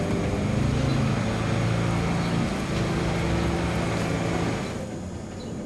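Steady low drone of a motor engine running, several steady tones, that stops abruptly about four and a half seconds in, leaving a fainter hum.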